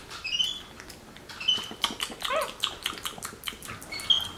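Capuchin monkey giving short high-pitched chirps three times, amid wet clicking and lip-smacking as he mushes banana in his mouth.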